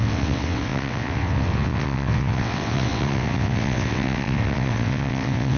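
Tram and road traffic running through a junction: a steady low hum of vehicles moving, with one tone slowly rising in pitch in the second half as a vehicle picks up speed.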